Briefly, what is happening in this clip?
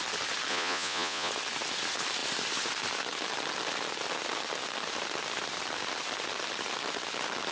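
Heavy monsoon rain falling steadily on leaves and rock: a dense, unbroken hiss.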